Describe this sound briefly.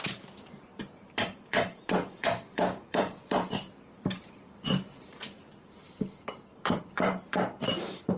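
Small carving axe chopping a wooden spoon blank braced on a chopping block.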